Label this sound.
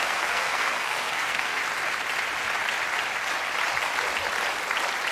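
audience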